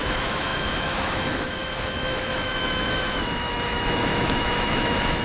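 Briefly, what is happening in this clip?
The electric ducted fan of a ParkZone Stryker model jet, heard from a camera on board in flight: a steady whine with a rush of air.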